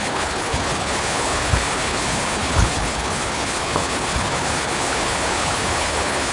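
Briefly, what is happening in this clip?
Heavy rain falling steadily.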